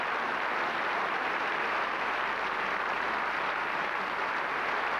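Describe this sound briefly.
Steady applause from a large concert audience.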